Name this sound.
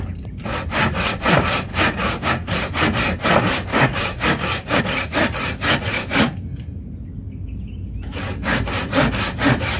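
hand saw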